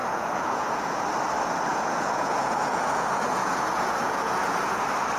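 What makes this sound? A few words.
traffic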